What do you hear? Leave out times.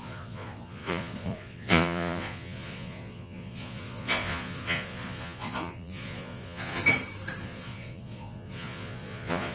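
Dishes and cutlery clinking and knocking now and then over a low steady hum, about half a dozen separate knocks, one with a brief metallic ring.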